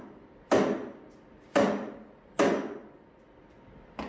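A mallet striking the metal tube cage of a Hammerhead Twister 150cc go-kart to knock the seized cage loose from the frame. Five blows, roughly a second apart, each with a short ring; the last one is lighter.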